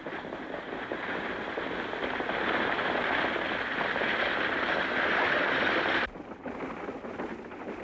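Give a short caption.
A stagecoach drawn by a galloping team of horses.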